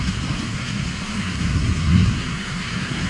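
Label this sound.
rain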